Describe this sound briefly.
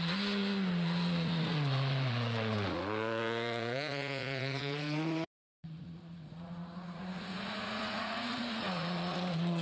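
Renault Twingo rally car's engine revving hard on gravel.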